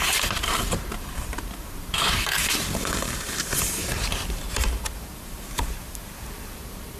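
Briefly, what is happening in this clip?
Sheets of paper and a stiff card being handled.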